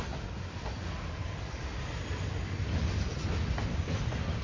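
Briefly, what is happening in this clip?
Freight train with diesel locomotives rolling past: a steady low rumble.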